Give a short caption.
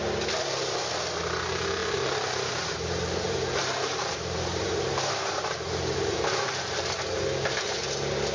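Vermeer BC1000XL brush chipper running at working speed while branches are fed through, with a dense noise of wood being cut to chips. The engine note steps down and back up several times as the branches load the cutter.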